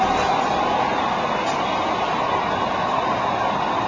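San Diego Trolley light-rail train running along street tracks: a steady rumble.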